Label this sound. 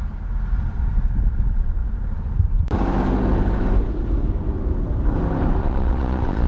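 truck engine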